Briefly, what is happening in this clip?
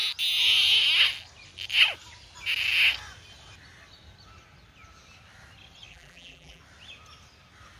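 Birds calling.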